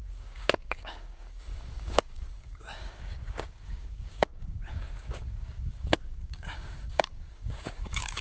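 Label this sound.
hatchet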